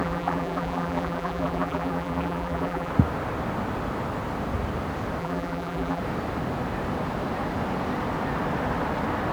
Soundscapes > Urban
AMBUrbn-XY Zoom H4e City center in the evening SoAM Sound of Solid and Gaseous Pt 1 Calmly evening
street, street-noise, traffic